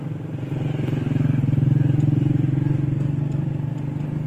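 A passing motor vehicle's engine: a steady low hum that grows louder to a peak about two seconds in, then fades away.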